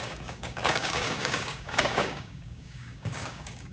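Clear plastic bags crinkling and rustling as supplies are pulled out of them and set on a table, in short bursts, loudest about one and two seconds in.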